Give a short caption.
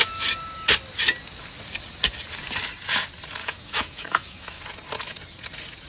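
Insects chirring steadily in a continuous high drone.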